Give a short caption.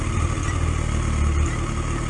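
BMW K1200R Sport's inline-four engine through its stock exhaust.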